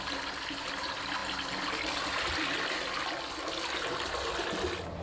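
Tap water running and splashing into a pot of cut potatoes and cauliflower as they are rinsed by hand at a sink; the water stops about four and a half seconds in.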